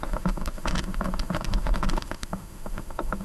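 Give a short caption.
Bicycle rattling and clicking as it is ridden: a dense run of irregular small clicks over a steady low hum.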